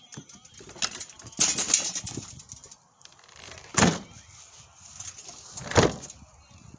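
Sharp knocks and bumps with some rattling as a bicycle with a wire front basket is handled at a door. There are several separate knocks, the loudest two about three and a half and five and a half seconds in.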